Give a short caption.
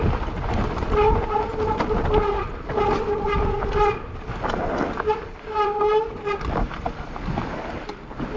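Mountain bike on a downhill run: rushing tyre and wind noise.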